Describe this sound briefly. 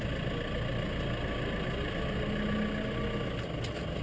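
Engine of a small snow-plough vehicle running steadily at low speed.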